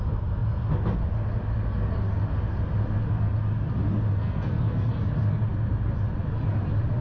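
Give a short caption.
Tram running along its track, heard from inside the car: a loud, steady low rumble of the wheels on the rails and the running gear, with a few faint clicks.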